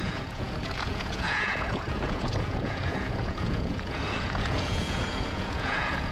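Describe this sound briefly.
Wind buffeting the camera microphone over the rumble and rattle of a mountain bike rolling down a rocky dirt trail.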